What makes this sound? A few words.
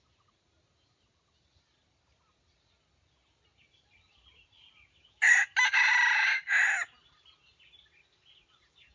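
rooster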